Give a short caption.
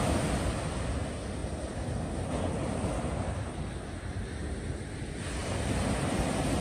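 Small waves breaking and washing up a sandy beach.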